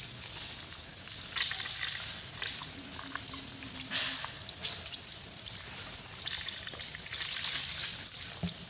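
Scattered rustles and crackles of dry leaves as long-tailed macaques shift about on leaf-strewn ground, over a steady shrill high hiss with repeated short high chirps, the loudest about eight seconds in.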